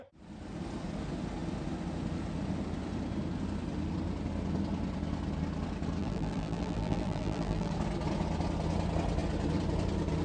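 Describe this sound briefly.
Monster truck engines running loud and steady.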